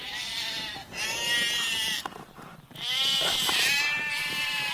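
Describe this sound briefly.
A lamb bleating over and over in distress as a wolf attacks it: a series of loud, wavering, quavering calls, some close together and some with short gaps between them.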